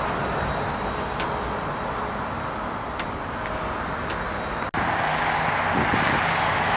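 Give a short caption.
Jet airliner engine noise, a steady rush as a twin-engine widebody climbs away after takeoff.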